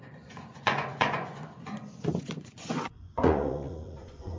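Pipe nipple and tongue-and-groove pliers knocking and clicking against the heater's metal, about five sharp irregular knocks, as the nipple is threaded into the gas valve and gripped.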